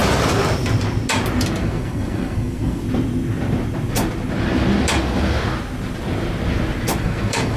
hagen, replacement train - train stops
07.01.2009 22:57 train stops, heavy noise at the elastic connection between the two wagons.
Deutschland, 7 January 2009, ~23:00